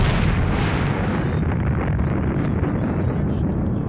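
A sudden loud boom, followed by several seconds of deep rumbling that slowly fades.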